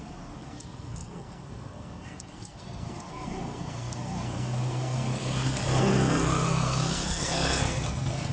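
A motor vehicle's engine passing close by on the street, building from about halfway and loudest about three-quarters of the way through. Before it, a few faint metal clicks of small parts being handled.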